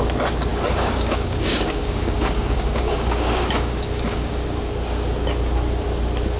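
Close-miked wet chewing of a bitten raw tomato: many small soft clicks and smacks over a low steady hum.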